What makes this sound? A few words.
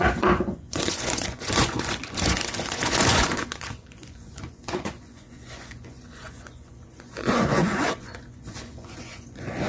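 plastic bag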